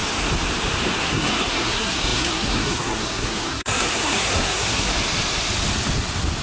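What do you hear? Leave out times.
Black Sea surf washing onto a sandy beach, with wind buffeting the microphone in a low rumble.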